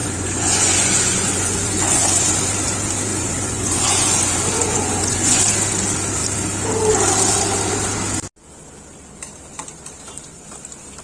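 A loud steady rushing noise with a low hum, growing brighter every second or two, that cuts off sharply about two-thirds of the way through. After that comes quieter crackling of buckwheat-flour pakoras frying in hot oil in a steel kadhai.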